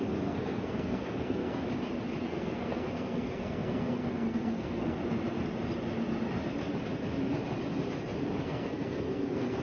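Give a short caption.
Freight train of open-top wagons passing close by, its steel wheels running over the rails in a steady, loud noise.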